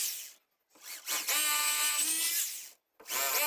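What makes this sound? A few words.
electric drill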